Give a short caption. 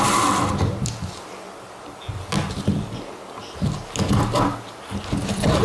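Leather belt being hand saddle-stitched with two needles and an awl.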